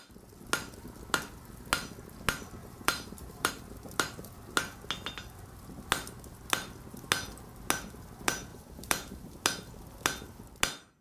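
Blacksmith's hammer striking on an anvil in a steady rhythm, about three blows every two seconds, each with a short metallic ring, over a steady low rumble. There is a brief pause just after the middle, and the rumble drops away near the end while the blows go on.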